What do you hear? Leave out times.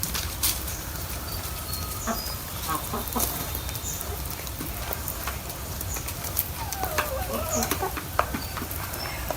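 A flock of chickens clucking softly while feeding.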